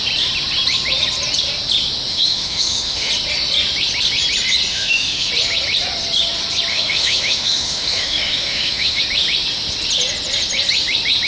種瓜路4-2號, TaoMi Li, Puli Township - Early morning
Crowing sounds, Bird calls, Early morning
Zoom H2n MS+XY